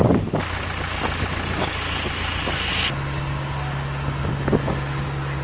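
Aircraft tow tractor's engine running with a steady low hum. It comes in more clearly after an abrupt change about halfway, with wind noise at the start.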